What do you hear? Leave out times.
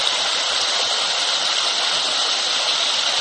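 Small waterfall on a creek, water spilling in thin jets over mossy limestone and tufa ledges and splashing below: a steady, even hissing rush.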